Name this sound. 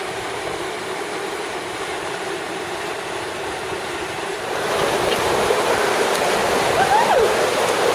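river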